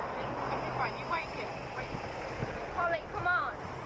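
Road traffic noise from a car passing on an open road, with short bits of people's voices over it.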